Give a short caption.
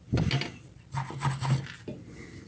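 Handling noises from hand-soldering a through-hole circuit board.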